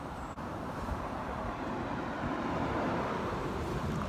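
Road traffic: a steady rush that swells a little past the middle and then eases off.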